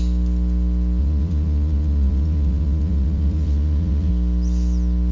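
Steady electrical mains hum with a buzz of its overtones, unchanging throughout, with a few faint clicks and a brief soft hiss near the end.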